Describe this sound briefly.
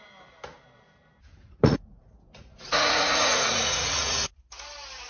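A compound miter saw spins up with a rising whine, cuts through a 2x4 and winds down.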